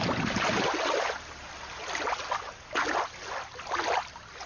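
Shallow river water splashing and trickling at the shoreline, loudest in about the first second, then a few short splashes.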